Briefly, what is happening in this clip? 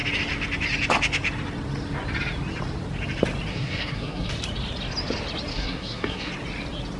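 Birds chirping and trilling in the background, with a few sharp clicks.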